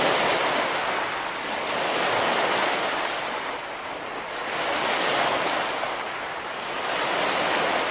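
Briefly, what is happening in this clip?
Small waves washing onto a shore.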